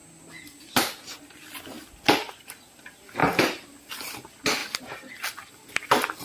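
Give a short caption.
Someone coaxing a newly lit wood fire.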